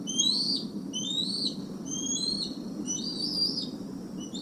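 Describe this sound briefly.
Bald eagle calling.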